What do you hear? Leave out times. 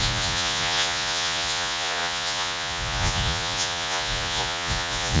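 Steady rain falling, a hiss dotted with many small drop ticks.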